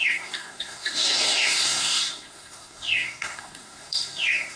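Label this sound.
bird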